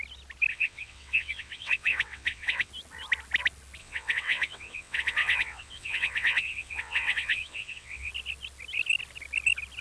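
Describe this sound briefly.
Male quail (batair) calling: short, high chirps repeated over and over, some bunched into quick runs, over a steady low hum.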